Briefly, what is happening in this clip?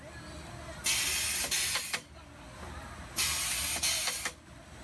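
STEEN ST 828 chicken drumstick deboning machine running.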